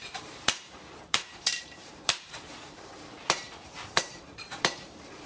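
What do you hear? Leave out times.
Hand hammer beating a red-hot steel blade, cut from a tractor disc plough, on a round steel post anvil.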